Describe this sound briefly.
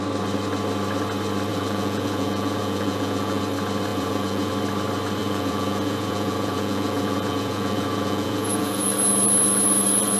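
Small metal lathe running steadily with a humming motor and gear drive while a solid carbide boring bar bores out a stainless steel blank.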